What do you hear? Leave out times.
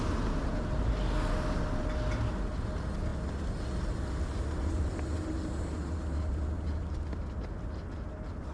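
City street ambience dominated by a steady low traffic rumble from passing cars.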